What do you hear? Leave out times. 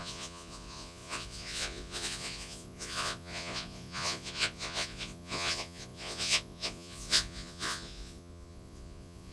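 Low wind rumble on the microphone with small rustles.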